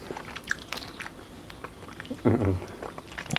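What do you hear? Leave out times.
Close-miked chewing of a broken-off piece of frozen Amul pista kulfi ice cream: irregular sharp clicks of biting and chewing, with wet mouth sounds.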